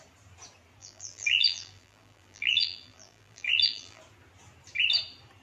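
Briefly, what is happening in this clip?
Caged prenjak songbird calling.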